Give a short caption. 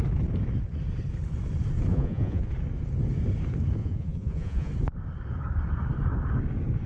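Wind buffeting the camera microphone over the rumble of mountain bike tyres rolling fast down a gravel trail.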